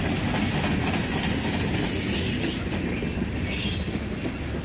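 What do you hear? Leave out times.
Freight train of tank cars rolling past at close range: a steady rumble of steel wheels on the rails.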